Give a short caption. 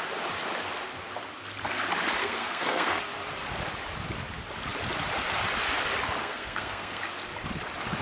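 Small waves breaking and washing up a pebble beach among rocks.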